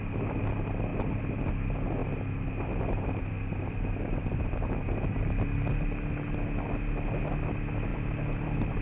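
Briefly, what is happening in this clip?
A vehicle driving steadily along a gravel road: engine running at cruising speed, its pitch shifting a few times, over continuous tyre-on-gravel and wind noise, with a steady high whine.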